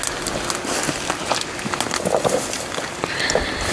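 Footsteps through dry, brushy weeds, with stems and twigs crackling and snapping underfoot in scattered sharp clicks.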